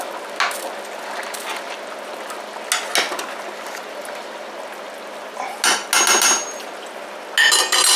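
Long metal spoon scraping and knocking against a metal pot while chicken and sausage are stirred, over the steady hiss of the simmering pot. A few single knocks come about a second and two and a half seconds in, then quick bursts of clattering near the end as the spoon is tapped and laid down on a ceramic plate.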